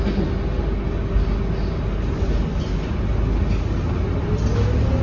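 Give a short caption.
Scania K230UB bus's diesel engine running, heard from inside the cabin as a steady low rumble with a hum.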